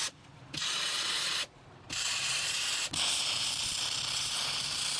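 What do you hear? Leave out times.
Arc welding on mild steel plate: the steady crackling sizzle of the welding arc, stopping briefly a couple of times between beads.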